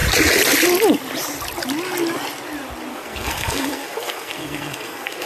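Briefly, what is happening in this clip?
Shallow river running and rippling over stones.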